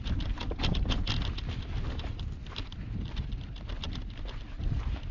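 Wind buffeting the microphone, with irregular crunching steps on stony desert ground.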